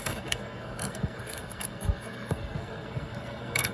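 Small scattered metallic clicks and taps as fingers hook a spring onto the throttle linkage lever of a Kohler Command V-twin engine, with a sharper click near the end, over a low steady hum.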